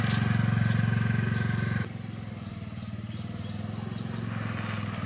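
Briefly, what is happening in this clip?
A small motor-scooter engine runs, its pitch rising and falling as the throttle is worked.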